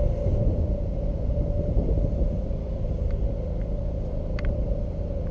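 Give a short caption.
Honda VTX1300C's 1312 cc V-twin running under way, a steady low rumble from the bike on the ride, with a few light clicks here and there.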